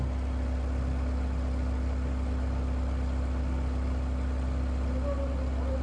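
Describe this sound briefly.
Bucket truck's engine idling, a loud, steady low drone with a constant hum above it, keeping the aerial lift's boom hydraulics powered.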